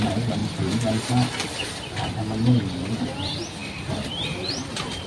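Birds chirping: a few short rising calls, mostly from about three to four and a half seconds in, over a faint low murmur.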